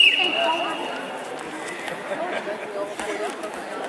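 Referee's whistle: one long, clear blast of about a second and a half, starting the wrestling bout. Hall chatter continues underneath.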